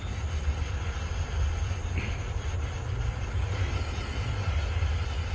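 Heat gun running steadily, an even rush of blown air, held on a plastic fuel line fitting to soften it so the line can be pulled off.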